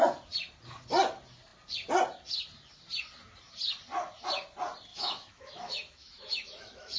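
Dogs barking in short, repeated barks, about two a second.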